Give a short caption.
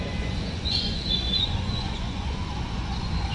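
Steady low rumble.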